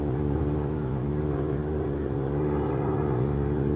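A steady mechanical drone, like an engine running at a constant speed, holding one pitch with a low hum and evenly spaced overtones.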